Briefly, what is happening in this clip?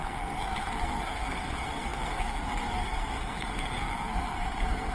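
Steady rolling noise of a bicycle riding along a paved trail, with wind rumble on the microphone and a few faint clicks.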